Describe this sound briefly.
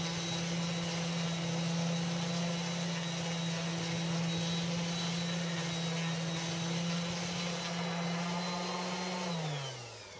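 Random orbital sander running steadily as it sands a wooden board.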